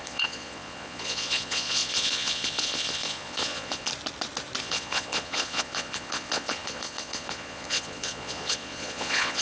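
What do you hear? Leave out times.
Wooden pestle pounding chillies and herbs in a stone mortar.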